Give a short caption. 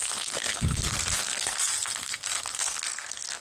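Foil blind-bag wrapper crinkling and crackling in the hands as it is worked open.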